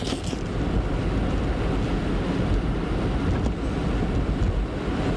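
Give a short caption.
Steady road noise inside a moving car on a rain-soaked road, tyres hissing on the wet surface.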